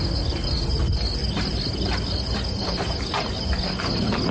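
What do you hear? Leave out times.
Crickets chirping in a steady high trill, with faint scattered shuffles and clicks from people moving close by.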